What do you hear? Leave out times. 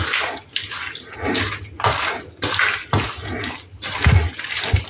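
Hands squishing and turning chicken wings in a wet flour coating in a steel bowl.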